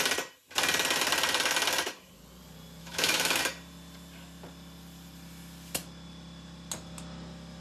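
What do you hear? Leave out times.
Pneumatic impact wrench turning the screw of a ball joint press, forcing a U-joint bearing cap into a driveshaft yoke. It gives a few short bursts.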